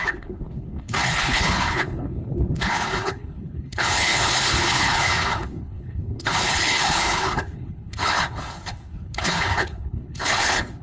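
A 1967 Dodge Charger's 383 big-block V8, unrun for a long time, being cranked over by the starter in repeated short bursts of about a second each, with a rising starter whine in each. Near the end comes a longer, louder crank as the engine begins to fire.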